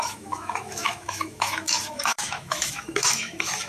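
A hand mixing and beating thick dahi pitha batter (curd, semolina, flour and rice flour) in a steel bowl, giving irregular wet squelches and slaps.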